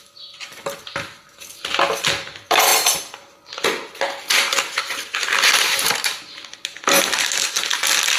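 Plastic packaging of cocoa powder rustling and crinkling as it is handled, in irregular bursts at first, then steady crinkling from about six and a half seconds in.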